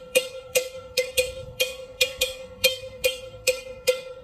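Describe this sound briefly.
Agogô bell struck with a wooden stick, playing the traditional candomblé de Angola rhythm.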